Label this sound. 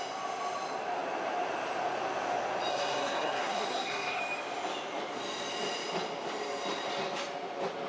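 machine hum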